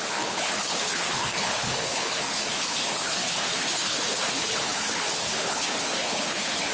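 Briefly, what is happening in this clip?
Water fountain splashing steadily, a continuous hiss of falling water.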